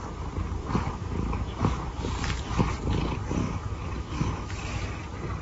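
Siberian Forest cat purring steadily and quietly while being stroked.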